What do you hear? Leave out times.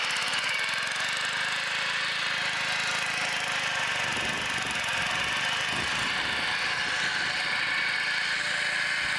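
Vintage Mott hammer knife (flail) mower running.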